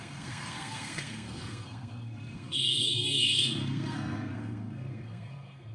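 Low steady engine drone of road traffic, with a short high-pitched tone about two and a half seconds in that lasts about a second.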